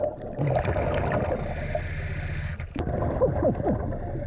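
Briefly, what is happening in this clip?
Underwater recording of a diver's muffled, garbled voice through a regulator mouthpiece, gliding up and down in pitch, over regulator breathing and exhaust bubbling and a steady low hum.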